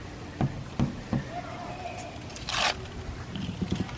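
Butyl putty tape being handled and pressed onto a van's ribbed metal roof: a few light taps, then a short ripping sound about three seconds in as tape is pulled from the roll.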